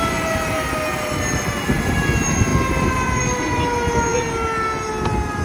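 Rolls-Royce RR300 turbine engine of a Robinson R66 winding down after being turned at 8 to 10% N1 for a distilled-water compressor rinse: a whine of several tones falling slowly and steadily in pitch over a low rumble.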